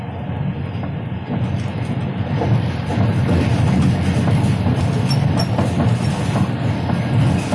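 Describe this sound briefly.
Passenger train running on the rails, heard from inside the carriage: a steady low rumble with scattered clicks and knocks from the wheels on the track.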